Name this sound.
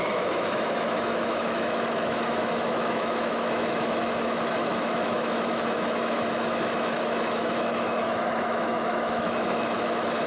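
vacuum cleaner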